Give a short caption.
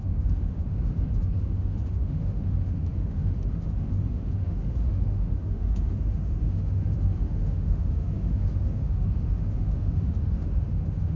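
A car driving on a paved road, heard from inside the cabin: a steady low drone of engine and tyre noise.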